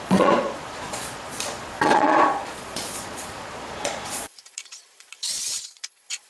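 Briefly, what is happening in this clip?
Boards and small wooden pieces handled and knocked against each other and the workbench.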